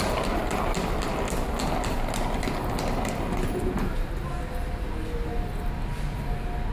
Zhuwei Station, New Taipei City - In subway stations